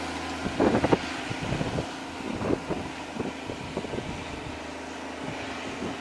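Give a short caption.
Large tractor's diesel engine pulling a mounted reversible plough under steady load: a constant drone.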